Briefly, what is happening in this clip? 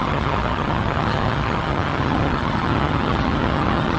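Steady outdoor background noise, an even rumbling haze with a faint steady hum.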